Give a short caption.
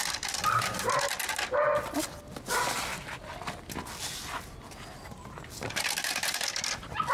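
Belgian Malinois puppy growling with a rapid, rasping pulse as it bites and tugs a leather rag.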